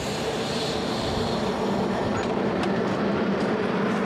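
Caltrain bilevel passenger cars rolling slowly past, with a steady low hum, a brief high hiss early on and a few sharp clicks of the wheels over rail joints in the second half.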